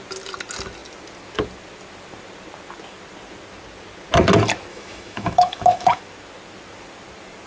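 Milk poured from a plastic jug into a plastic baby bottle: a few faint taps at first, then a short burst of splashing about halfway in, followed by a few brief glugs.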